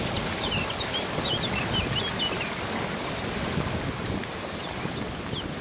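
Waterfall and shallow rapids rushing steadily over rocks. A small bird chirps repeatedly in short high notes during the first half.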